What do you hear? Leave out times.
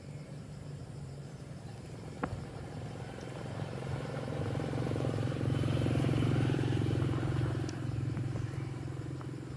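A motor vehicle passing by.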